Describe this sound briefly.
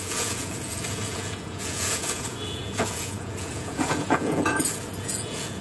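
Kitchen clatter: a few sharp clinks of steel pots, spoons and dishes, with handling noise between them, over a steady low hum.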